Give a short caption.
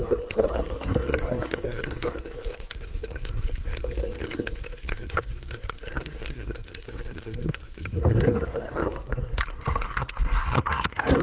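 Water sloshing and gurgling around a submerged camera, heard underwater.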